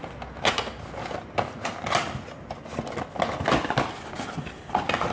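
A cardboard four-pack box of LED bulbs being opened and handled, with irregular crackles and sharp clicks of paperboard as the bulbs are pulled out.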